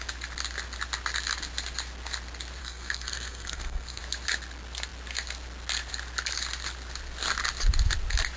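Wrapper of a 2008 Topps Allen & Ginter baseball card pack crinkling and tearing as it is opened by hand, a run of quick crackles, with a low bump of handling near the end.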